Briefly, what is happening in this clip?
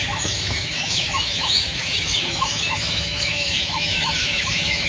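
A dense chorus of many small birds chirping and twittering without a break, with scattered short, lower calls among them and a faint steady low hum underneath.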